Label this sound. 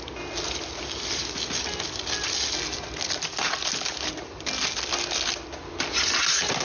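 plastic bag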